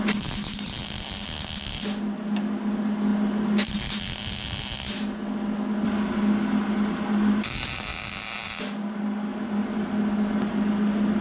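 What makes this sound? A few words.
welder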